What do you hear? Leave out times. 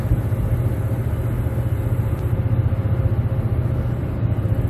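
Steady low rumble of a towboat's diesel engines working under load while pushing a tow of barges, with a constant deep hum.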